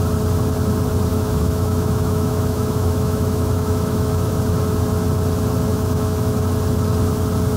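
Steady electrical hum with a couple of constant tones over faint hiss: the background noise of the recording, with no other sound.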